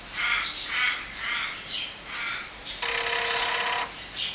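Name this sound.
bird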